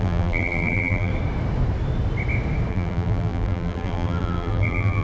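City street traffic: a steady rumble of passing cars and motorbikes, with three short horn beeps. Near the end a faint tone starts and glides slowly downward.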